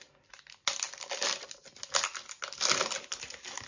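Foil booster-pack wrapper crinkling in irregular bursts as a trading-card pack is torn open by hand. The crinkling starts suddenly about half a second in.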